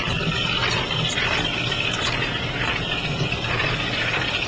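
Motorized cat toy, a toy mouse inside a clear plastic ball, rolling across a hardwood floor: a steady rumble of the plastic ball on the boards with the whir of its small geared motor and a few light clicks.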